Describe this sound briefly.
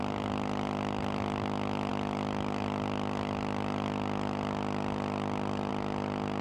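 Husqvarna 701 Supermoto's single-cylinder engine, fitted with a Wings aftermarket exhaust, running at a steady highway cruising speed, with wind and road noise from riding at speed.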